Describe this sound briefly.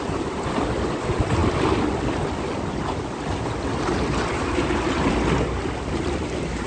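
Wind buffeting the microphone in uneven gusts, with the wash of sea water underneath.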